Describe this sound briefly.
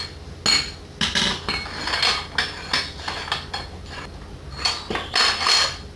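A metal bench vise being worked to clamp a PVC pipe: irregular metallic clanks and knocks from the vise handle and from the pipe being set against the vise.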